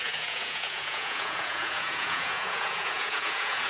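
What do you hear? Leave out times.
N-gauge model trains running on plastic viaduct track: a steady high hiss from the wheels and motor, with many light clicks over the rail joints.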